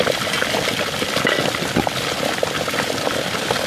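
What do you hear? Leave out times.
A wood-fired Kelly kettle boiling, with frankfurters sizzling in a pan on the hobo stove on top of it. A few sharp metal clinks from mugs and lids come through now and then.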